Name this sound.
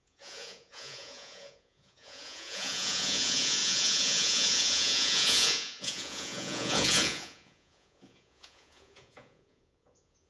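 cordless drill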